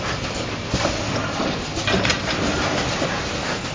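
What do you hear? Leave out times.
LH 200 automatic screen printing machine running: a steady mechanical clatter with frequent sharp clicks and knocks from its moving stations and bottle conveyor.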